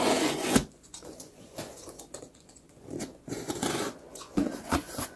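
A parcel being unpacked by hand: irregular bursts of rustling, scraping and tearing packaging, with a few short clicks near the end.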